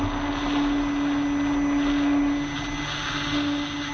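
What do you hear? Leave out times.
Radio-controlled model airplane's motor and propeller heard from a camera on board.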